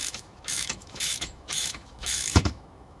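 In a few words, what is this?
ratchet wrench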